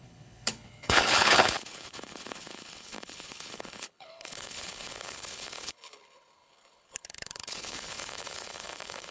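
Stick welder arc crackling and sputtering as a coated electrode burns into a rusty steel square-tube joint. It is loudest in a burst just after half a second in, then crackles steadily in three runs separated by short breaks.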